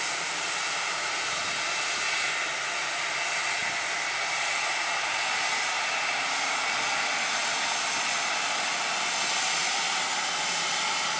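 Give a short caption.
Twin Pratt & Whitney Canada PW545C turbofans of a Cessna Citation XLS+ whining at taxi power.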